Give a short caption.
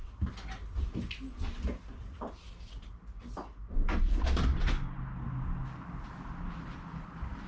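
Scattered knocks and clicks of a door and cupboard being opened and shut in a hallway.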